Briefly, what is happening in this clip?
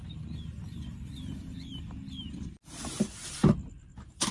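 Overhead cabinet doors in a camper van being pushed shut by hand.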